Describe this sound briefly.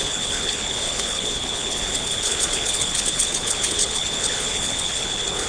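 Insects calling steadily on one high pitch.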